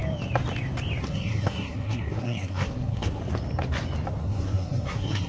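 Footsteps on a concrete driveway, with a bird's short, falling chirps repeating in quick series in the background.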